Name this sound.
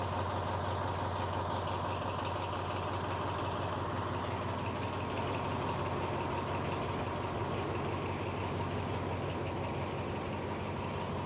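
locomotive engine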